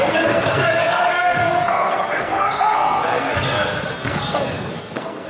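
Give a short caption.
Basketball game sound in a gym: a ball bouncing on the hardwood floor amid the voices of players and spectators, with the hall's echo.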